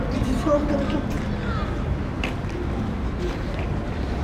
Maribor, Trg Leona Stuklja - late afternoon ambience
place revisited, nothing much happens...
(Sony PCM D50, Primo EM172)
Maribor, Slovenia, 30 March 2017, 18:20